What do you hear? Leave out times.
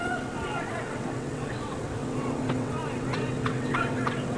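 People shouting and calling out across a soccer field.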